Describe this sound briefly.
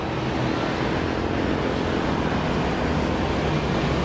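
Airbus A330-200 airliner taxiing, its twin jet engines running at low power: a steady rumble and whine.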